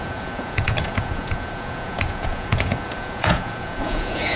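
Password being typed on a computer keyboard: scattered light key clicks, then one sharp, louder click about three and a half seconds in as the login is submitted. A faint steady high tone runs underneath.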